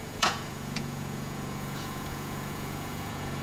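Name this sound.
electrical hum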